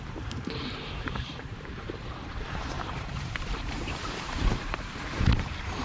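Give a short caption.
Shallow creek water running over gravel, with a low rumble of wind on the microphone and a few small knocks.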